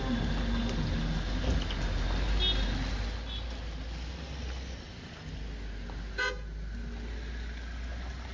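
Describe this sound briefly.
Cars passing slowly along a wet, potholed gravel road, engines running and tyres on the muddy surface.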